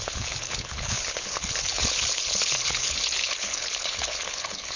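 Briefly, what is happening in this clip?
Pomfret fish pakora frying in hot oil, a steady dense sizzle with irregular low knocks.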